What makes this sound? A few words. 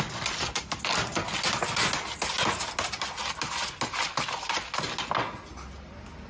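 wire cage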